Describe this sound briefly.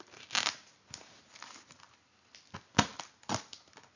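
A cardboard shipping box and its packing being handled by hand.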